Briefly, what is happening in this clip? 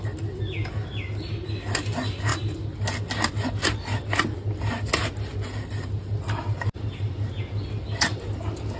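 Pangas catfish being cut on a bonti, an upright fixed blade: the fish pieces are pushed and drawn against the blade, making repeated irregular scraping and sharp clicking sounds. A steady low hum runs underneath.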